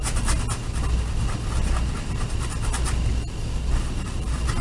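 Flat paintbrush dragged in several short strokes across a canvas, dry-brushing acrylic paint with its chiseled edge: a soft, scratchy bristle-on-canvas swish with each stroke.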